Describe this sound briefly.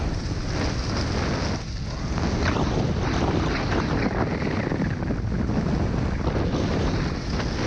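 Strong wind buffeting the microphone as a skier descends at speed, a loud low rumble mixed with the hiss and scrape of skis on snow that swells and fades with the turns.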